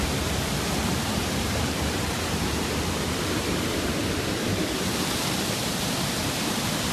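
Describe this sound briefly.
Waterfall: a loud, steady rush of falling water.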